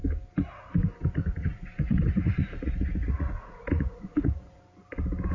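Computer keyboard keys tapping irregularly and mouse clicks while text is being typed and corrected, over a low rumble and a faint steady hum.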